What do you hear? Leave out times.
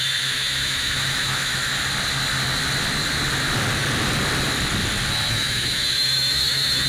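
Syma X1 quadcopter's small electric motors and propellers whining steadily, heard close up through its onboard camera's microphone, the pitch wavering a little as the throttle changes.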